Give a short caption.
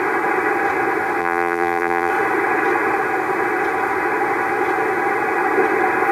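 Static and hiss from the speaker of a homebuilt vacuum-tube 40-metre shortwave receiver, tuned between stations.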